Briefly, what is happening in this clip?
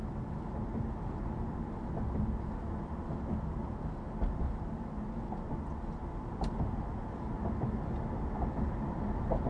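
Car driving on a road.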